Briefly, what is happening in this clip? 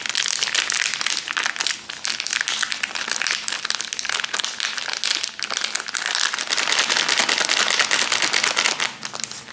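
Plastic snack-style pouch of Sichuan preserved mustard greens (sui mi ya cai) crinkling and crackling as it is handled and squeezed empty by hand.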